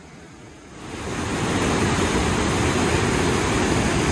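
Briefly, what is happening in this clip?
The Rhine Falls' water rushing.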